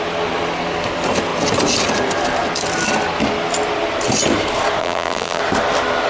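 Lumps of charcoal clinking and knocking together as they are handled, in scattered irregular taps, the loudest about one and a half seconds in and again around four seconds in.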